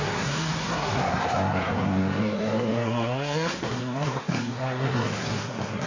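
Renault Clio R3T rally car's turbocharged four-cylinder engine pulling hard as it drives past, its note rising as it accelerates, then cutting off briefly twice, about three and a half and four seconds in, before pulling again.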